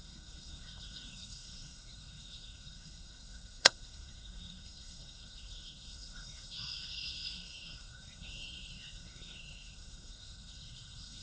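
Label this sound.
bird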